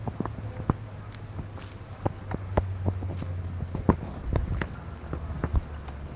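Light clicks and taps at irregular intervals, several a second, over a low steady hum.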